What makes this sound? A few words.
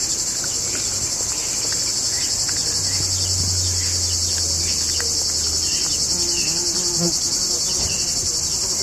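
insects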